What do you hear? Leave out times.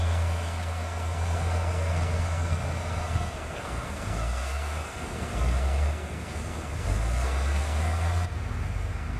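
Bulldozer's heavy diesel engine running steadily under load while pushing soil.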